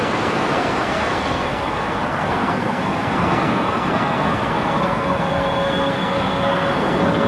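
Heritage tram running along the track: a steady rolling rumble, with a faint steady whine coming in about five seconds in.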